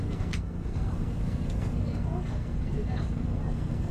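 Outdoor market ambience: indistinct voices of people around the stalls over a steady low rumble and hum, with a single sharp click about half a second in.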